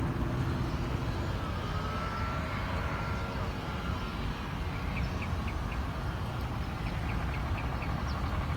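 Outdoor ambience: a steady low rumble, with two quick runs of faint short chirps midway and later, likely a bird's.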